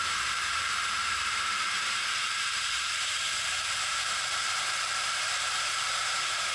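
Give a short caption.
JTEKT FH500J horizontal machining center slot-milling 4140 steel with an end mill at 3,000 rpm and 330 mm/min feed, cutting a 38 mm deep slot. A steady spraying hiss runs throughout.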